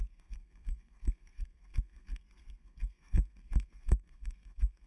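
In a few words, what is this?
footsteps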